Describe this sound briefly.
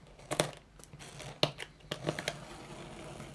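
Clear plastic wrap around a cardboard parcel crinkling and tearing as hands pull at it and cut along the packing tape. The rustles, crackles and short sharp tears come in irregular bursts.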